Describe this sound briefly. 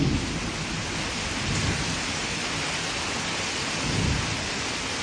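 Heavy rain falling in a steady hiss.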